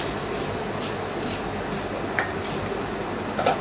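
Wooden spatula stirring a thick, wet tomato and couscous mixture in a stainless steel pan: a few faint, irregular squishing and scraping strokes.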